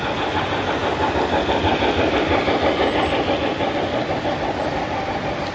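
O scale model freight train rolling past on its track behind a small steam locomotive: a steady rumble of wheels on rail that swells as the cars pass close, loudest around the middle, then eases.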